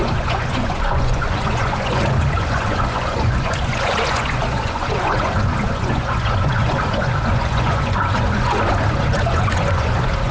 Utena, Lithuania, study of small bridge
after the flood. little metallic bridge over small river. 4 channels recording capturing happy waters and vibrations of the bridge itself